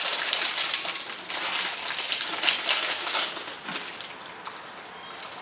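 Plastic snack wrappers crinkling and rustling in the hands, a quick irregular crackle that thins out and gets quieter near the end.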